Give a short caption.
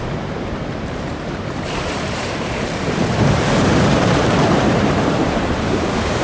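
Ocean waves breaking and whitewater rushing, with gusty wind buffeting the microphone.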